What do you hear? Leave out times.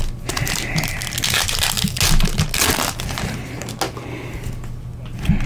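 Foil wrapper of a hockey card pack crinkling and tearing as it is opened by hand.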